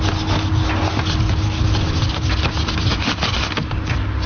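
Sandpaper rubbed by hand over primer on a car body's edges, in quick, uneven scratching strokes, over a steady low hum.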